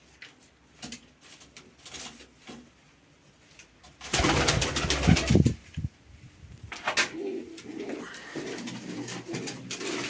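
Domestic pigeons cooing in a small loft, low and wavering through the second half. About three and a half seconds in comes a loud, noisy flurry lasting about a second and a half, the loudest sound present.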